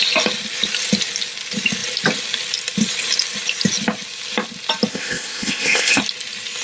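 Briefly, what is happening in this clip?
Sliced onions sizzling in hot olive oil in a stainless-steel Instant Pot inner pot on its sauté setting, with a wooden spoon scraping and knocking against the pot as they are stirred.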